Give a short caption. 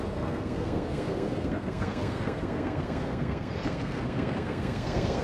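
Steady wind buffeting the microphone aboard a boat at sea, over the wash of water and the boat's running noise.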